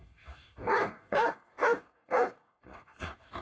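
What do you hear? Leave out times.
Dog barking.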